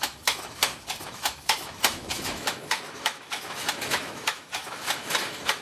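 Wooden handloom being worked: a steady run of sharp wooden clacks, about three to four a second.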